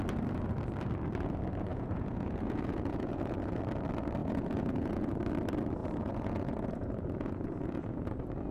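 Falcon 9 rocket engines during ascent: a steady, loud rumble with a crackle running through it.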